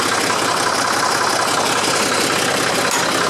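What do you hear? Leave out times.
Engine of a 1976 Linde forklift running steadily while it pushes a potato tipping hopper into place.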